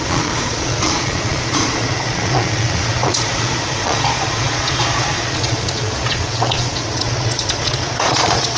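Curry leaves and mustard seeds frying in hot oil in a small tempering pan: a steady sizzle with scattered pops and crackles. A brief, louder clatter comes near the end.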